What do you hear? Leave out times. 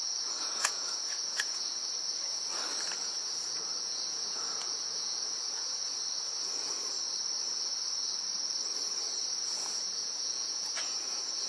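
Insects chirping in a steady high-pitched chorus.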